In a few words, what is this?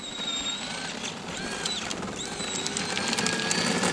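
ride-on toy car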